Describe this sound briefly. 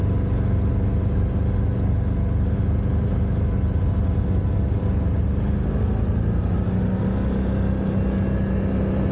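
Quad bike (ATV) engine running continuously, its pitch rising and falling several times as the throttle is opened and eased.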